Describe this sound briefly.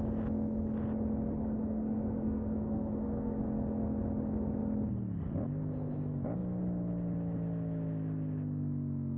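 Yamaha motorcycle engine running at a steady motorway cruise.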